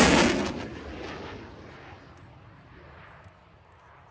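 F-16 Fighting Falcon jet engine noise from a passing fighter, loud at first and fading away over about two seconds as the jet flies off into the distance, leaving only a faint rumble.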